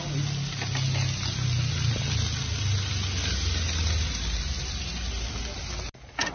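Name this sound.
grill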